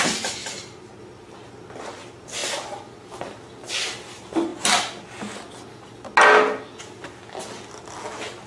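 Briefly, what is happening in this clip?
Irregular clinks, knocks and rustles of hand tools and parts being handled.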